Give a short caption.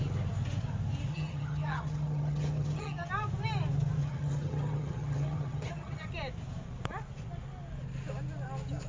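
Children's voices talking and calling out over a steady low hum.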